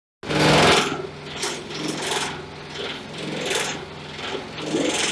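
Compost and grass chopper machine running with a steady motor drone, its blades shredding green plant stalks as they are fed into the hopper, heard as repeated bursts of crackling.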